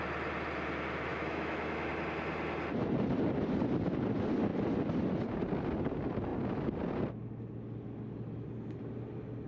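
Diesel pickup truck with a camper driving at highway speed. A steady engine drone with many even tones cuts suddenly to a louder rush of wind and road noise for about four seconds, then drops back to a quieter, steady low engine hum.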